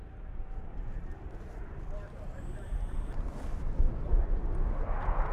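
MiG-29 Fulcrum's twin Klimov RD-33 turbofans making a deep jet rumble as the fighter banks through its display, growing louder from about three and a half seconds in to a peak near the end.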